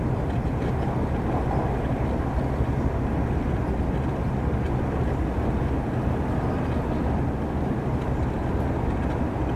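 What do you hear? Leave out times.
Ride inside the motor car of a Hyundai Rotem R-train electric multiple unit running along the line.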